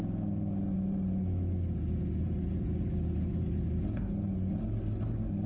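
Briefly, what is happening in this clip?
Ducati Panigale V4's V4 engine running through an SC Project titanium exhaust, revved up and down several times on a stand.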